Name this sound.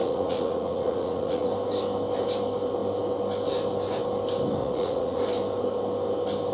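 marker pen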